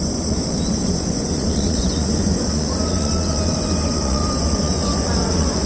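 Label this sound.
rooster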